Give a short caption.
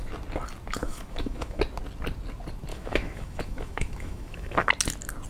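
Close-miked chewing of a bite of mooncake with a pineapple-cake-style filling: a steady run of small irregular mouth clicks and crunches.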